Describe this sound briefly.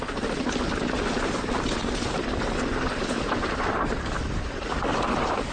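Mountain bike rolling down a rocky trail: tyres running over loose rocks with many small clicks and rattles from the bike, and wind on the microphone.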